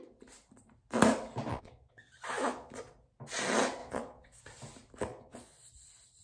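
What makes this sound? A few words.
balloon blowing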